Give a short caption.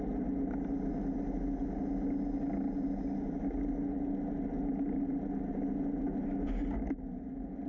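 Underwater scooter's electric motor and ducted propeller running steadily, a loud, even hum.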